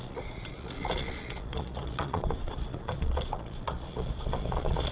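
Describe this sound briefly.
Hands working small screws and parts on the sheet-metal case of a car's video entertainment player, making irregular light clicks and taps with soft low knocks against the table.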